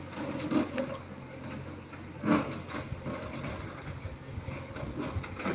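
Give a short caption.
JCB backhoe loader's diesel engine running steadily, with irregular clanks and knocks from the digging bucket and arm.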